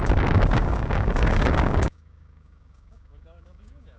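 Wind buffeting the microphone over the rumble and rattling knocks of an open vehicle driving on a dirt track, cut off abruptly about halfway through. A quiet stretch with a faint voice follows.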